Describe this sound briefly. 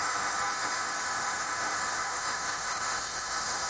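AC TIG welding arc on aluminum.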